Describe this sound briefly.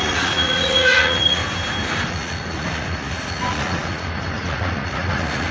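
Freight train wagons rolling slowly with a steady rumble, their wheels squealing against the rails in thin high tones.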